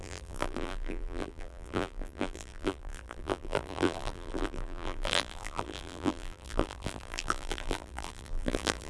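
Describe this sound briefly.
Shaved and soft ice coated in matcha powder being bitten and chewed close to clip-on microphones: a dense, loud run of crunching and crackling bites with no let-up.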